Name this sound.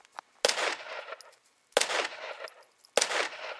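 pistol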